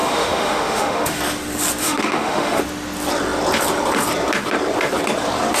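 Workshop vacuum running steadily with a faint hum while its hose nozzle is drawn over the dusty fine-filter mat of a workshop air cleaner. From about two seconds in, several sharp knocks come as the nozzle strikes the filter's metal frame.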